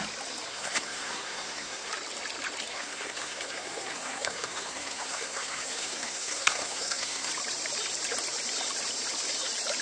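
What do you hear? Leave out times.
Creek water rushing steadily through an aluminium gold-prospecting sluice box while concentrates are run through it, with a few sharp clicks now and then.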